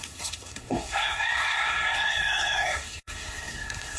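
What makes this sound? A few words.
rooster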